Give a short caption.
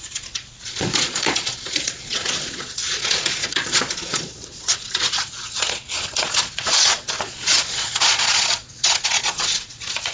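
Paper rustling and crinkling as coloured paper strips are pulled through slits in a paper sheet, with irregular small crackles and snaps throughout.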